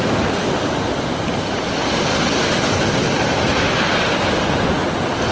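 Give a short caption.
Sea surf: waves breaking and washing ashore.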